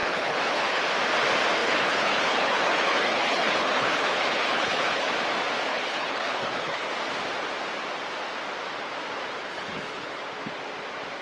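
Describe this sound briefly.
Ocean surf breaking and washing over a rocky shore.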